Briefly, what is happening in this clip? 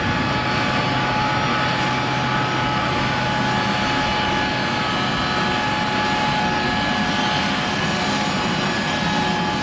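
A US Air Force C-32A (Boeing 757) taxiing, its two Pratt & Whitney PW2040 turbofans running at taxi power.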